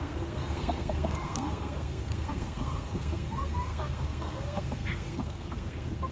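A mixed flock of chickens clucking softly, with short scattered calls as they forage, over a steady low background rumble.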